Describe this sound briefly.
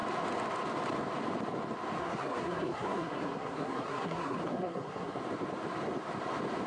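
Steady wind rushing over the microphone, mixed with tyre and road noise from a vehicle driving along.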